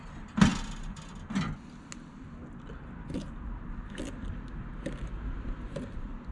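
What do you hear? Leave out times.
Light metal clicks and clinks from the wire racks and aluminium box of a Little Chief electric smoker as fish fillets are set in.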